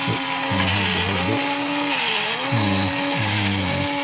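Small electric motor of a 1966 Transogram Construct-All toy construction set running with its plastic gears turning: a steady whir whose pitch keeps wavering up and down, with a lower hum that comes and goes. It is fed about 3.5 volts because it runs poorly at its rated 3, which the owner puts down to it needing to be run in.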